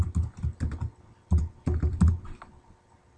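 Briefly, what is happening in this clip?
Typing on a computer keyboard in quick bursts of keystrokes.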